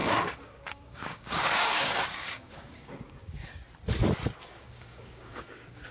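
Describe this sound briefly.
Rustling and rubbing handling noise in irregular bursts, like fabric and a phone brushing against the microphone.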